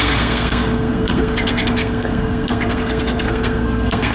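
A coin scratching the scratch-off coating on a 200X lottery scratch ticket. It is a faint, uneven run of small scrapes and ticks.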